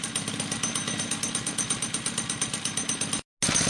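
Mini bike's small single-cylinder engine idling with a rapid, even beat while it warms up, running with its leaking gasket freshly sealed with flexible gasket sealer. The sound cuts out for a split second about three and a half seconds in and comes back louder.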